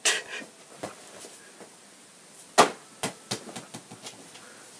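A few scattered knocks and taps, the loudest a little under three seconds in, followed by a quickening run of lighter taps that dies away.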